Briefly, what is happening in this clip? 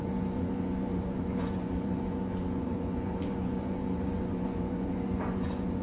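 Steady mechanical hum of a running kitchen appliance motor, holding the same pitch throughout, with a few faint soft taps as raw marinated chicken wings are set on a metal wire rack.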